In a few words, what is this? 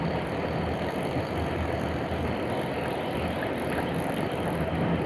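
ambience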